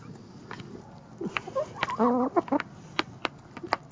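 Backyard hens feeding from a paper plate of grits: sharp pecking clicks of beaks on the plate every so often, and a short, wavering cluck from a hen about two seconds in.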